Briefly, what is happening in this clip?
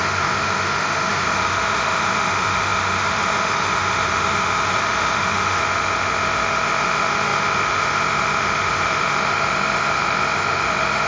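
Parkside PSKO 24 B2 oil-free 'silent' air compressor running steadily as it fills its 24-litre tank toward 8 bar.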